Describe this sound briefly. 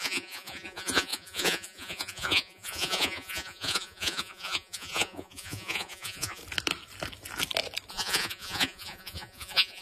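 A border collie chewing raw duck neck and raw meat close to the microphone: a dense, rapid run of crunches and clicks as its teeth break through bone and flesh, broken by a few short pauses.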